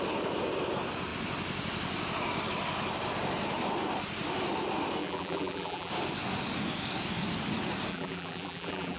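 Ultrajet high-pressure waterjet lance blasting a water jet onto galvanized steel angle bars: a steady, loud hiss of spray.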